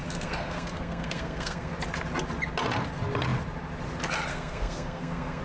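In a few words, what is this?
cabinet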